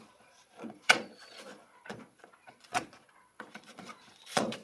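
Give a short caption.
Wiring harness and plastic hoses being handled and pulled from the base of an old top-loading washing machine: irregular rustling and scraping, with sharp clicks and knocks in clusters separated by short pauses.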